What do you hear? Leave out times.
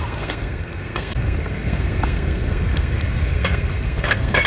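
Stainless steel cooking pot, lid and wire bail handle clinking as the pot is lifted and shifted on a wood campfire to bring it down from high to medium heat. Scattered sharp metal clinks over a low rumble.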